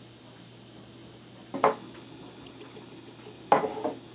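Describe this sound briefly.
Glass quart canning jars clinking as they are moved about on the table.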